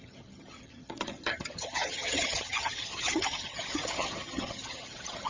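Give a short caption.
Shallow water being splashed and sloshed by hand, with water thrown against a metal basin.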